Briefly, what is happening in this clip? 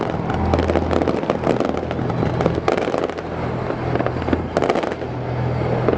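Fireworks display: a dense, unbroken run of crackles and sharp bangs from bursting shells.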